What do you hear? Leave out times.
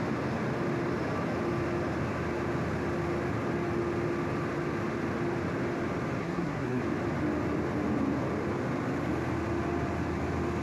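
Wheat cleaning and milling machinery running: a loud, steady mechanical din with a constant hum held at one pitch.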